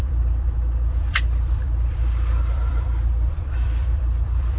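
A cigarette being lit with a lighter, with a sharp click about one and a half seconds in, over a steady low rumble inside a car cabin.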